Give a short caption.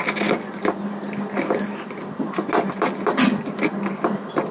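A small metal tool scraping and picking glue coating off the back of a washing machine's main circuit board.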